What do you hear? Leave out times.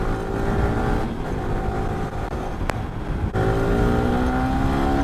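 Yamaha R15 sport motorcycle engine pulling through the gears as it is ridden, with wind rush.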